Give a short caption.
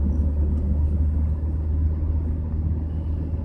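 Car driving along a road, heard from inside: a steady low road and engine rumble.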